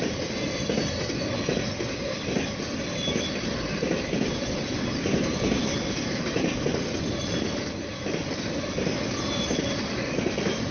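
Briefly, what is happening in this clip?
Intermodal freight train's container and trailer cars rolling past on steel wheels.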